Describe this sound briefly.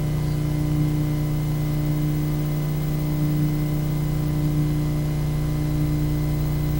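Steady low electrical hum with a faint hiss, unchanging throughout: background noise of the room and its sound system while no one speaks.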